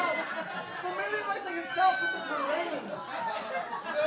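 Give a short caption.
People's wordless vocal sounds.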